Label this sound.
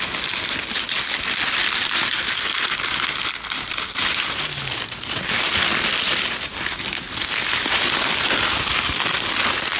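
tissue paper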